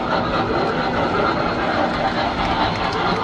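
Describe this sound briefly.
Tinplate toy electric trains running on three-rail track: a steady metallic rolling rumble of wheels on the rails mixed with motor whine.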